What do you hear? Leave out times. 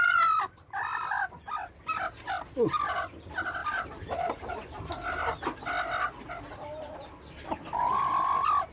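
Kampung chickens (Indonesian native chickens) clucking and calling.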